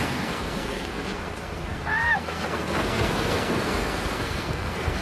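Wind buffeting the microphone over waves breaking on the shore, a steady rushing noise with low rumble.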